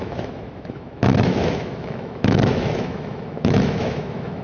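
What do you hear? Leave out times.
Daytime display fireworks.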